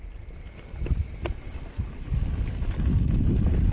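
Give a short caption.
Mountain bike rolling down a dirt trail.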